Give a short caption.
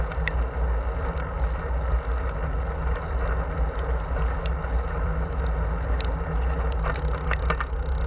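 Riding noise from a road bike rolling along a paved path: a loud, steady low rumble of wind on the handlebar-mounted camera and tyres on the asphalt, with scattered small clicks and rattles.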